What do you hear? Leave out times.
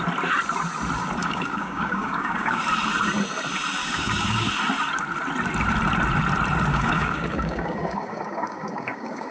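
Scuba diver breathing through a regulator underwater.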